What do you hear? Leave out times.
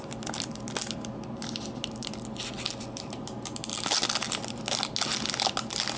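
Crinkly wrapper of a trading card pack being handled and torn open: dense, irregular crackling and tearing, busiest in several short spells.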